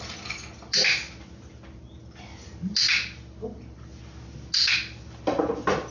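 Three sharp clicks, about two seconds apart, as a training clicker marks a puppy's correct moves, followed near the end by a short clatter of light knocks.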